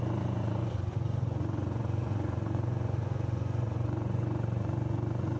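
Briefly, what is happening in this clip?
A vehicle engine running steadily with a low, even hum, heard while riding aboard the vehicle.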